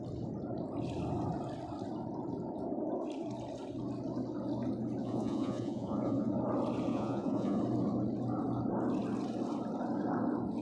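Distant jet noise from Dassault-Breguet/Dornier Alpha Jets, whose twin turbofan engines give a rumbling roar that grows steadily louder as they approach, with a steady low hum joining in about three seconds in.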